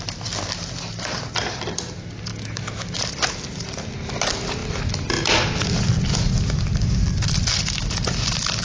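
Bubble wrap and plastic tape being pulled and cut away from a wrapped bottle: crinkling with scattered sharp crackles.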